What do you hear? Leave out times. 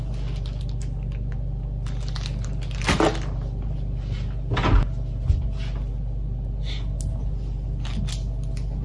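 Groceries set down one by one on a stone countertop: sharp knocks and clatters of a plastic rotisserie-chicken tub and vegetables, with brief crinkles of plastic packaging. A steady low hum lies underneath.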